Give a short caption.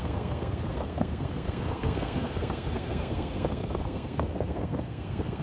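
Wind buffeting the microphone in a steady low rumble, with a few sharp clicks of beach cobbles knocking together as they are handled.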